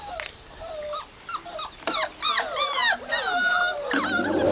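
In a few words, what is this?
puppy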